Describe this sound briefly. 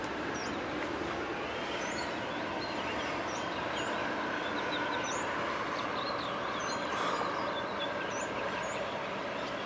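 Freight train of flatbed wagons loaded with containers rolling by on the rails, a steady rumble throughout.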